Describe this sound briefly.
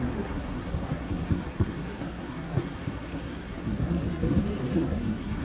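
Thunder over steady rain.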